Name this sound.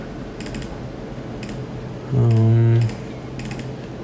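computer keyboard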